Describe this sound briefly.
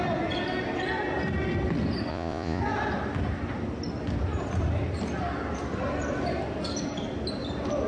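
Basketball dribbled on a hardwood gym floor during play, in a large echoing hall.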